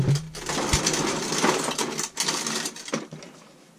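Rustling, scraping and small knocks of objects being handled close to the camera, fading away near the end. A steady low hum stops about half a second in.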